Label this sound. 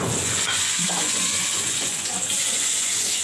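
sizzling oil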